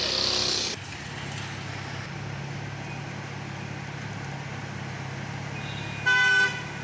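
A car engine idles with a steady low rumble. A single short car-horn blast near the end is the loudest sound.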